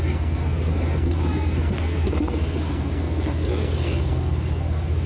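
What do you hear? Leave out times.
Fire truck engine running steadily under load as the aerial ladder is raised, a constant low drone. Voices are faintly heard in the background.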